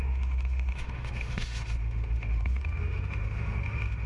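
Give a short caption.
ATV engine running under way, heard from on the quad itself: a steady low rumble with the engine pitch rising and falling as the throttle changes.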